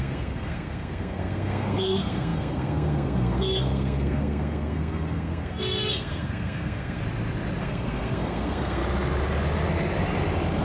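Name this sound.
traffic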